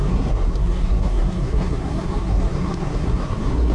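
Motorcycle engine running steadily while the bike cruises along a road, heard from the rider's seat, with a heavy low rumble.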